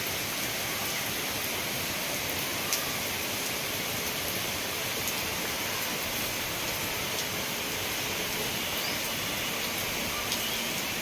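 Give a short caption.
Steady rain falling on garden foliage and paving, a continuous hiss.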